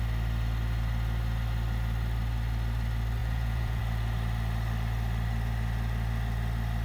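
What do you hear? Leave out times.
Kubota L3901 compact tractor's three-cylinder diesel engine running steadily at a constant speed while its loader handles the totes.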